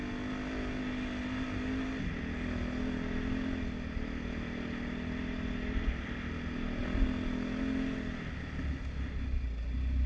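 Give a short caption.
Dirt bike engine running while the bike is ridden along a trail, its pitch climbing and dropping with the throttle.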